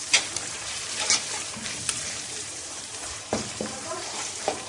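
A thick onion and milk sauce sizzling in a nonstick frying pan as a wooden spatula stirs it, with sharp clicks and scrapes of the spatula on the pan, the loudest about a third of a second in, and a few duller knocks later on.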